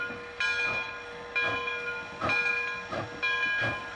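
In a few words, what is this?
steam locomotive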